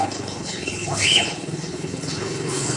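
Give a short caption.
A small engine running steadily with a fast, even pulse. A bird chirps a few times over it.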